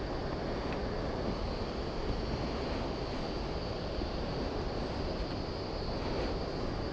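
Steady rush of a waterfall's falling water, an even noise with no rhythm.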